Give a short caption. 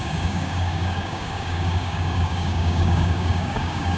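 Case IH tractor's diesel engine working under load as it pulls a seed drill across the field.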